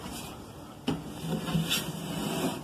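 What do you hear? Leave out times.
Household handling sounds at a doorway: a door moving, a few light knocks, and shuffling as a child scrambles across a rug.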